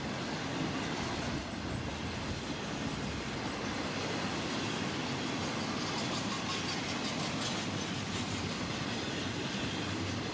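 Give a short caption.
Intermodal freight train's cars, flatcars carrying truck trailers and containers, rolling past in a steady run of wheel-on-rail noise with occasional clicks from the wheels.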